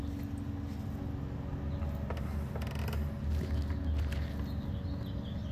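A truck engine idling steadily, a low even rumble, running to pass charge to a vehicle with a failing battery. A few faint creaks and clicks sound over it.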